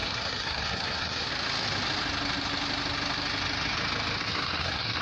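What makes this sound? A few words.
feed mill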